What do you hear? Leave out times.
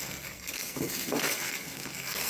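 Packaging wrap being pulled off and handled.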